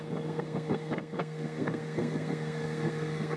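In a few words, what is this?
outboard motor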